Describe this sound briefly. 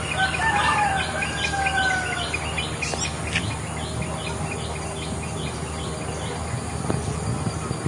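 Birds calling over a steady low background hum.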